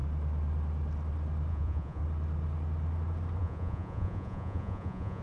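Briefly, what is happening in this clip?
2014 Ford Mustang GT's 5.0-litre V8 running at low speed, heard from a hood-mounted camera along with wind and road noise.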